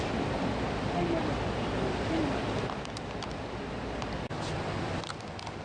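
Steady rushing of a creek's running water, with faint voices underneath. The rush drops off abruptly near the end, leaving a few light clicks.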